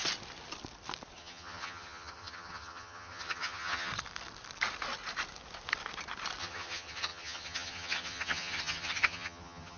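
Birch bark and kindling crackling as they catch fire, with rustling as the burning bark is handled and fed into a small folding metal wood stove. Many sharp crackles and snaps; they stop abruptly near the end.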